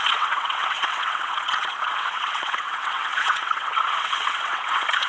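Water splashing and washing around a kayak as it is paddled: a steady wash with small splashes and drips from the paddle blade.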